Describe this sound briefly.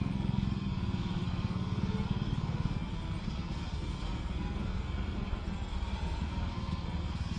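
Go-kart engine running under load, heard from the driver's seat.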